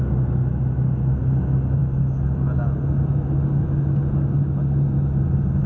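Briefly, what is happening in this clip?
Road vehicle's engine running steadily at cruising speed, heard from inside the cabin as a loud low drone with road noise.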